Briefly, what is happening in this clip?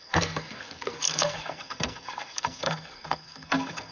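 Bamboo being chopped.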